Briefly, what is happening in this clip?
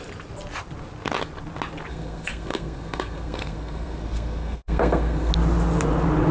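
Close-up eating sounds: chewing and lip-smacking clicks at the microphone.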